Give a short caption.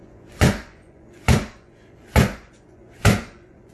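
A taped rattan SCA sword striking a freestanding Everlast punching bag over and over in a pelling drill.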